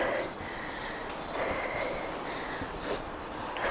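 A cyclist breathing hard after a steep climb, about one breath a second, over steady wind and road noise from riding.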